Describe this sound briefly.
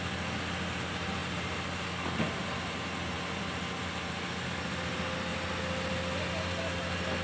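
Komatsu PC210 LC excavator's diesel engine running steadily under load as the machine crawls down off a lowbed trailer.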